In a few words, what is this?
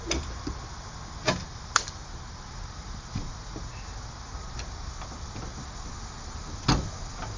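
tailgate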